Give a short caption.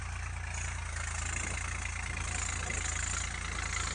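Swaraj 744 FE tractor's three-cylinder diesel engine running steadily while pulling a harrow.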